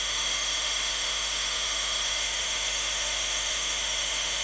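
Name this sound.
heat gun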